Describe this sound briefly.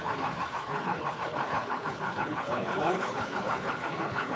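An HO-scale model steam locomotive's sound decoder is playing exhaust chuffs through its small speaker.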